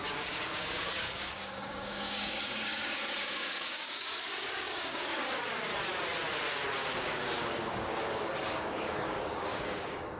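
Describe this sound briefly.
Turbine jet engine of an Aviation Design Super Scorpion RC jet making a fast pass.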